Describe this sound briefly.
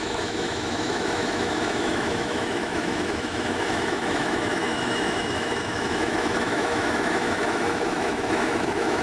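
Hago siphon-nozzle oil burner firing on a test bench, a steady rushing noise of atomising air and flame.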